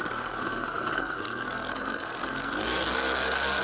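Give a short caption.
Vintage trials motorcycle engine running at low revs, picked up close by a microphone mounted on the bike.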